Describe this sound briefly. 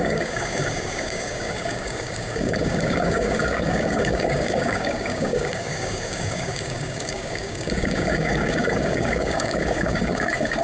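Scuba diver breathing through a regulator underwater.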